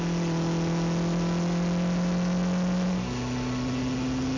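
Honda CB750 K1's air-cooled inline-four running under load as the bike accelerates along the road. Its note climbs steadily, drops once about three seconds in as it shifts up a gear, then climbs again.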